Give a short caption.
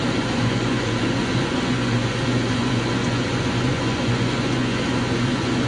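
Steady low hum and hiss of a portable butane gas stove burner heating a pan of simmering water, with a few light clicks and pops here and there.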